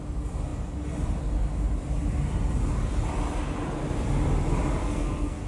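Steady low rumbling drone with a constant hum, swelling louder with a wider hiss in the middle and easing off near the end.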